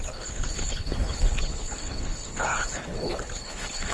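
Insects trilling steadily at a high pitch, with a faster pulsing trill beneath it, over a low outdoor rumble and a few small knocks.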